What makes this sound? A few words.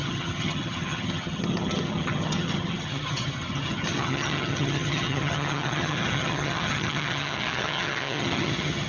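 road traffic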